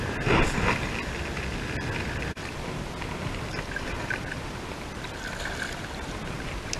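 Kayak paddling: water lapping and splashing from the paddle over a steady wash of wind and water on the microphone. A single loud knock against the kayak comes about half a second in.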